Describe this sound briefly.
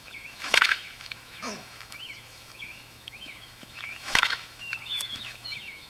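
Baseball bat hitting tossed baseballs.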